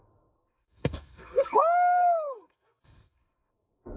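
A sharp knock about a second in, then a person's loud, high yell that rises and falls in pitch over most of a second.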